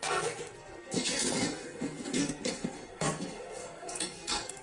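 Metal spoon knocking and scraping against a metal cooking pot as raw rice is stirred into a wet masala: a run of irregular sharp clinks.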